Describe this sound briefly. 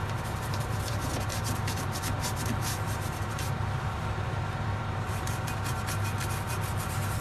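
Beeswax polish being rubbed by hand into the rough stone surface of a large Tropaeum bowerbanki ammonite fossil: soft, continual rubbing with a few small clicks, over a steady low hum from a running extractor fan.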